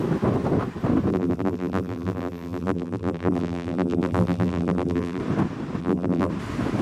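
Wind buffeting the microphone in uneven gusts, a low rumbling noise that rises and falls.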